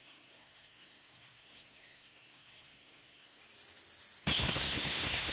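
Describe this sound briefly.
Pressure cooker whistling: a faint steady steam hiss.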